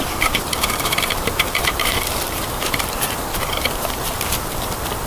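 Campfire crackling and dogs' footfalls on snow and leaf litter: scattered sharp snaps and light steps, thickest about a half to two seconds in.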